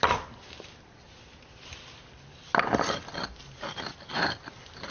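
Small flat rocks set down and slid into place on a large stone slab: a sharp clack of stone on stone just after the start, then, from about three seconds in, a run of knocks and scrapes as more rocks are fitted.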